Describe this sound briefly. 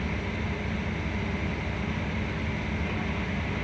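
Bus engine running steadily at high idle while the air compressor builds brake pressure.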